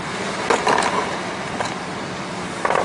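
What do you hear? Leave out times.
A few sharp clicks and taps of small fishing tackle being handled, over a steady low hiss: two light clicks early.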